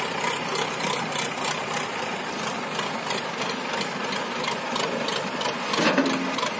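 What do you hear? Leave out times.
Diesel engines of a backhoe loader and a Mahindra Arjun Ultra-1 605 DI tractor running, the loader working its bucket to load soil into the tractor's trolley.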